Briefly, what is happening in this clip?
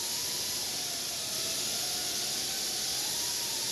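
Granite CNC spindle spinning a segmented diamond tool while an abrasive dressing stick is swept across it to knock down lines: a loud steady hiss with a whine that wavers up and down in pitch.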